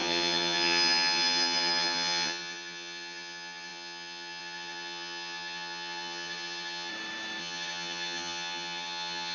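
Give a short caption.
Spindle moulder (wood shaper) running with a steady whine from its spinning cutter head.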